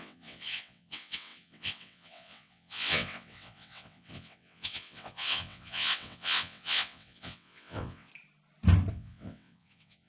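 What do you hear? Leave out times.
A 1/4-inch hand ratchet clicking in short runs as the starter motor's mounting bolts are undone.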